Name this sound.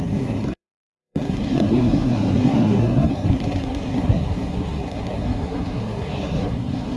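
truck engine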